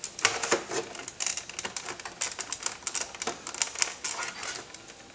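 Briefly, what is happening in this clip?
Hard plastic clicks and rattles of a disk controller cartridge being handled and pushed into a computer's cartridge slot: a few scattered clicks.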